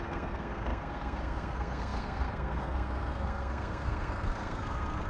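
Boat engine running steadily, with a deep rumble and a constant hum.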